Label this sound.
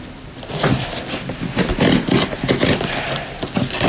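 packing tape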